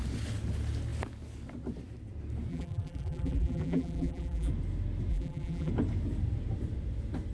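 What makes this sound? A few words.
bus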